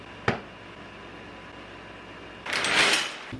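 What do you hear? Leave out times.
Water running from a bathroom sink tap in short bursts, with small knocks and clatters between, while teeth are brushed and rinsed.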